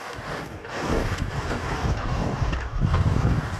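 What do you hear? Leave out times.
Xray XB4 radio-controlled car racing over a dirt rally stage, heard on board: wind rushing over the microphone with rattling knocks from the rough ground.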